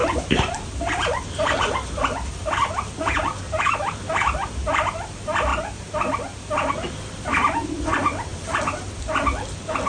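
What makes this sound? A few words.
guinea pig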